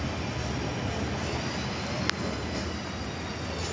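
Northern Class 331 electric multiple unit running alongside the platform: a steady low rumble throughout, with one brief high chirp a little past halfway.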